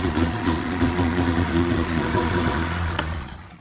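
2003 Polaris Pro X 600 snowmobile's two-stroke twin engine idling after a rebuild of its drive and exhaust. It is switched off a little past three seconds in and runs down to silence.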